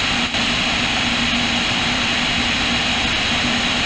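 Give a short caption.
Cessna O-2A's twin push-pull piston engines and propellers in steady cruise, heard from under the wing as a constant drone with an even hum under a loud rush of air.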